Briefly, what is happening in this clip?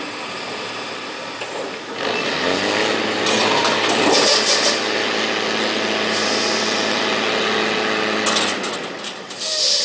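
Heavy diesel engine working under load with a loud, rapid mechanical rattle.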